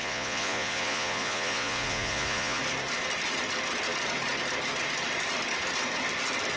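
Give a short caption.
Milling machine running with a 6 mm solid carbide end mill cutting a flat into a hardened Morse taper 1 arbour, fed slowly.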